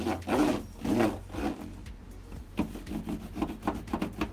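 Hand seam roller pressed and rolled back and forth over foil-faced butyl sound-deadening mat, a scraping, crinkling rub: a few long strokes, then quick short strokes of about five a second.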